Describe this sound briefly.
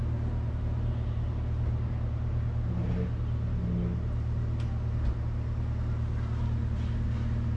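Chery Karry van's engine idling, heard from inside the cab as a steady low hum.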